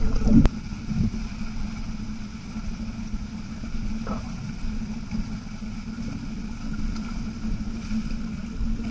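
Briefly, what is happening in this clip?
Muffled underwater rumble and sloshing of a swimmer's arm strokes and kicks, heard through an underwater camera, with scattered faint clicks.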